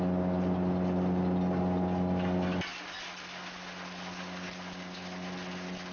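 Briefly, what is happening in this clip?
BRM 600 HD crusher running with a steady pitched hum.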